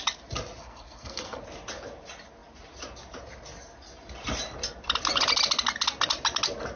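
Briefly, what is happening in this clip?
Budgerigars chattering in bouts of rapid high chirps.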